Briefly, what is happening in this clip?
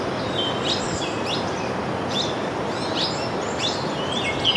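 Many small birds chirping, with short, quick calls, over a steady rushing noise.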